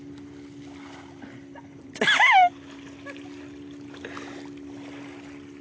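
Light splashing and trickling of sea water as a cast net is worked by a person wading, over a steady low hum. A brief shout rings out about two seconds in.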